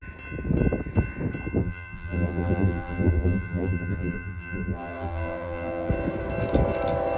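Freight locomotive air horn sounding a steady multi-note chord over the low rumble of the passing train. Lower notes join about four and a half seconds in, and the sound grows louder toward the end.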